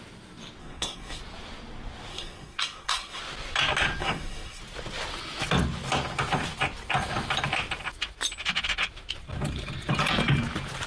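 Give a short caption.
Scattered metallic clinks and knocks of a 36 mm socket and breaker bar working on a car's rear hub nut, and the brake disc and hub being handled off the hub carrier.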